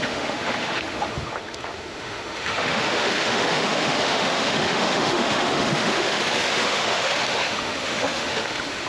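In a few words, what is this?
ocean waves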